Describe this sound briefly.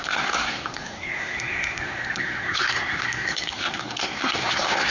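Water sloshing and trickling as hands wash food in shallow creek water, with scattered sharp crackles from a wood fire burning on the bank.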